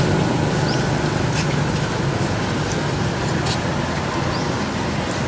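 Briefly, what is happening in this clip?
Steady low rumble of motor traffic, with a few faint, brief high chirps.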